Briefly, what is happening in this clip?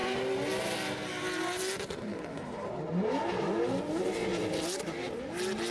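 Drift cars sliding with engines revving hard, the pitch rising and falling again and again, over the hiss and squeal of spinning, smoking tyres.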